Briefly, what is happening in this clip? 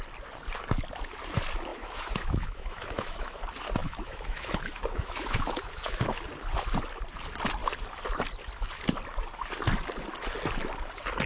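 Irregular splashing and sloshing of water, with a constant low rumble underneath.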